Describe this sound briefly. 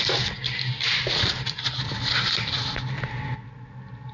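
Plastic parts bags crinkling and rustling as boxed and bagged car parts are handled with gloved hands, with irregular clicks and knocks of cardboard boxes being picked up and set down. A low steady hum runs underneath.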